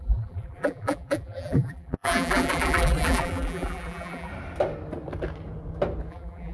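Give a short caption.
The Ford 1520 tractor's three-cylinder diesel engine being cranked by its starter. There is a short crank.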